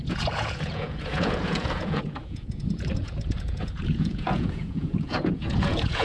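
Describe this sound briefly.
Wind buffeting the microphone over open water, with irregular small clicks and splashes of water at the boat's side.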